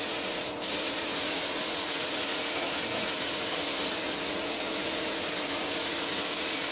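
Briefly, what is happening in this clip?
Gravity-feed paint spray gun hissing steadily as paint is sprayed onto a car's body panels.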